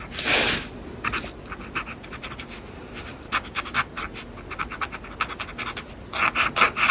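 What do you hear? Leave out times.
Paper tortillon (blending stump) rubbed over graphite shading on a paper tile to soften it.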